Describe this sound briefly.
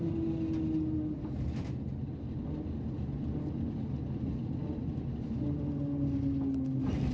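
ZiU-682 trolleybus on the move, heard from inside.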